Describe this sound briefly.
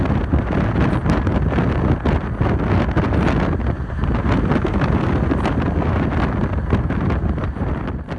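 Loud wind rushing over the microphone and road noise from a car driving at motorway speed with a window open.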